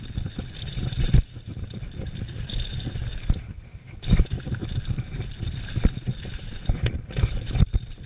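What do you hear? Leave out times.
Mountain bike running fast down a dirt trail: steady wind noise on the microphone with tyres and bike clattering over the ground.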